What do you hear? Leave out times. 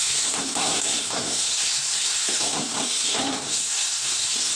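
Fish, onion, ginger, garlic and green chilli frying in oil in a kadai, sizzling steadily while a metal spoon stirs and scrapes through the mixture.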